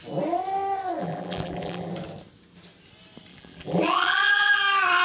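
Cat yowling during mating: a rising-and-falling wail about a second long, then a louder, longer yowl starting about three and a half seconds in that climbs in pitch near the end.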